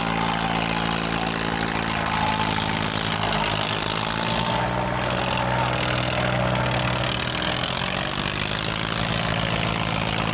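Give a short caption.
Swaraj 744 FE tractor's three-cylinder diesel engine running hard close by while pulling under load in a tractor tug-of-war.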